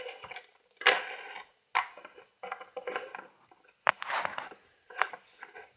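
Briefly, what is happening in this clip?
Small plastic toy figures and accessories being handled, moved and set down on a wooden tabletop: irregular clicks, knocks and light clattering, with brief rustling in between.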